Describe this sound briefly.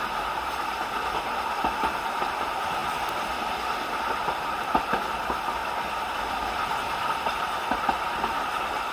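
Passenger carriage of the Isle of Man Steam Railway's 3 ft narrow-gauge train running.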